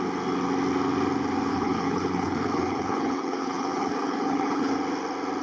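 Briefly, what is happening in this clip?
Engine of a small work tugboat running steadily as it passes towing a barge, with the wash of its wake.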